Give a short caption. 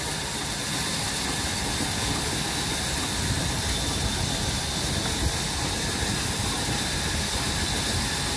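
A motor-driven vertical band saw runs steadily, its blade ripping lengthwise through a jackfruit-wood plank with a loud, continuous hiss over the motor's hum.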